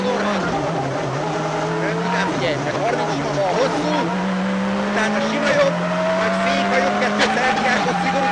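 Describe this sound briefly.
Ford Focus WRC rally car's turbocharged four-cylinder engine heard from inside the cockpit, revving hard under full acceleration. Its pitch climbs and drops back again and again as the driver shifts gears and lifts for corners.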